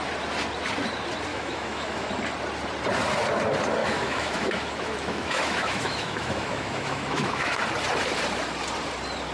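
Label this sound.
elephant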